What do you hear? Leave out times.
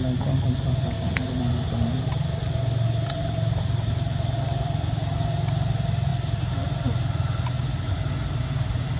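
Forest ambience.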